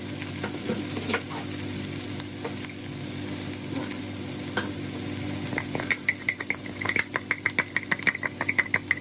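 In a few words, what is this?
frying food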